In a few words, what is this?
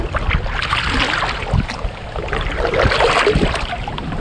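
water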